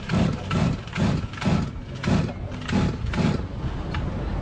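Stihl MS 380 chainsaw's two-stroke engine running, its throttle blipped in quick regular surges about twice a second, then settling back to a steady idle near the end.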